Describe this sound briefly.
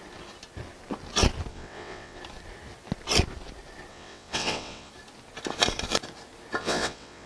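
A long-handled steel shovel scooping amended soil and throwing it into a planting hole.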